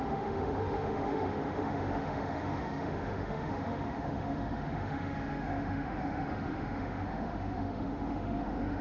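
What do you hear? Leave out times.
A Bombardier Innovia ART 200 light-metro train running, heard inside the passenger car: a steady rumble with a held hum underneath.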